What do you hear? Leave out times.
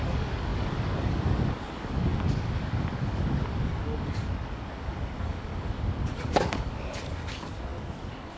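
Outdoor wind buffeting the microphone in gusts that swell and fade.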